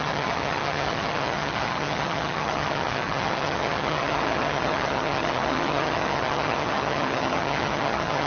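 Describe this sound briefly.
Steady rushing noise of flowing creek water, with a faint low hum underneath.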